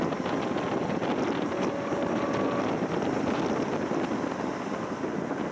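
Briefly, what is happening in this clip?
Tram ride heard from inside the car: wheels running on the rails under a steady rumble, with the electric traction motors whining.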